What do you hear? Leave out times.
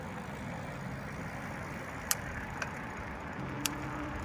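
Mountain bike with knobby tyres rolling along an asphalt path: steady tyre noise with muted wind noise on the microphone, and a low hum that comes and goes.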